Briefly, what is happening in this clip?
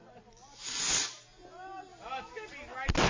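Consumer fireworks going off close by.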